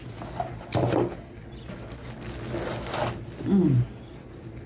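Moulded paper-pulp packaging insert scraping and rustling as it is pulled out of a cardboard box, in two short noisy bursts about a second and three seconds in.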